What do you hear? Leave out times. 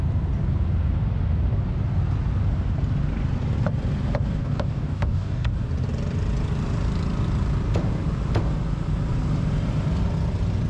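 Street traffic: a steady low rumble of passing vehicle engines.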